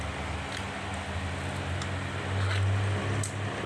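Steady low mechanical hum of a room appliance. A few short crunches and clicks come through as fried chicken is torn and chewed.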